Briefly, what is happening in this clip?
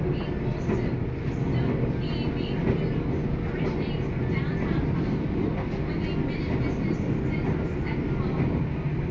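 Steady running noise of the Kuala Lumpur airport express train heard from inside the carriage at speed, a constant low rumble with no breaks.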